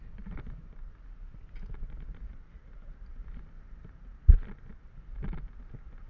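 Low rumble of wind on a helmet-mounted microphone during a rope descent. Scattered knocks and rattles come from abseiling gear and shoes against the building's wall, the sharpest knock a little under four and a half seconds in and another about a second later.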